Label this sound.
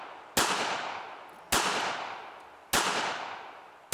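handgun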